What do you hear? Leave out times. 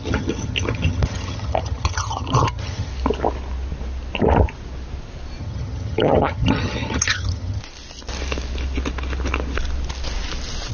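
Close-miked eating of chocolate cake: bites and chewing, with short, sharp mouth sounds scattered throughout.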